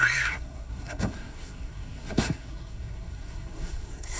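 Spinning reel cranked briefly, giving a wavering whir that stops about half a second in. A low background rumble follows, with two faint knocks about one and two and a half seconds in.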